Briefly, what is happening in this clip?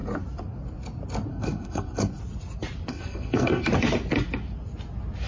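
A 1700s wooden molding plane being pushed along the edge of a board in repeated rasping strokes as the blade shaves wood.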